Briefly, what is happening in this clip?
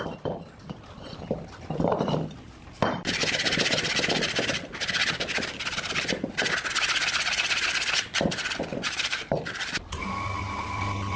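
A few metal clinks and knocks as heavy metal housing parts are handled and set down.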